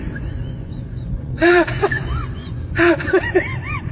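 A young child crying in short, wavering sobs: two bouts, the first about one and a half seconds in and the second about three seconds in, over a steady low room noise.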